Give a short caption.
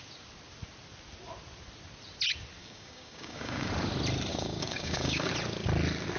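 A sparrow feeding at a plastic tube seed feeder: scattered light clicks and taps of pecking and claws, and a few faint chirps.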